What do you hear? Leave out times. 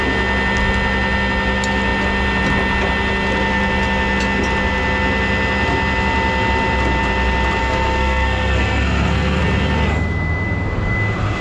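Rollback tow truck's hydraulic winch pulling a wrecked car up the tilted bed. The engine drone carries a steady whine at one pitch.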